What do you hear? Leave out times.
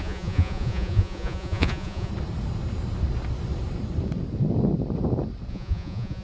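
Wind rumbling on the camera microphone, with a few sharp pops of a baseball smacking into a glove.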